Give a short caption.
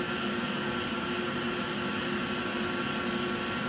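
Steady mechanical hum of running shop machinery, a constant drone with a few held tones and no knocks or changes.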